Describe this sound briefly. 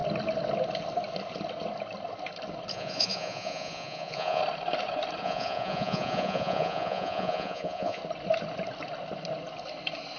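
Underwater sound of a scuba dive: a steady watery hum.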